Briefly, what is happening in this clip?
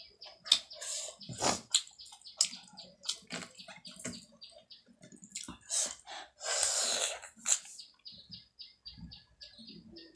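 Close-mic eating sounds: wet chewing, lip smacks and fingers mixing rice and curry on the tray.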